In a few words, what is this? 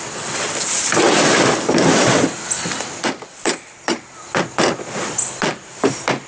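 hammer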